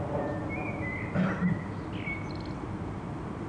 Rue de lEtoile, Uccle, Belgique - cars are back 2
cars are back and corona is not finished
14 April, ~11:00